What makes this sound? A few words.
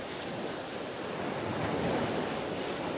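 ocean waves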